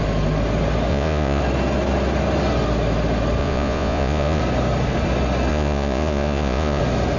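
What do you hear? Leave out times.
Backhoe loader's 4102 supercharged four-cylinder diesel engine running steadily while the backhoe arm digs. Its note shifts a few times as the arm works.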